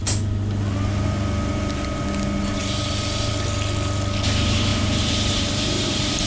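A sharp click, then a steady low electrical hum with a higher whine that rises and holds about half a second in. From about two and a half seconds in, the hiss of a bathroom tap running into a basin joins it.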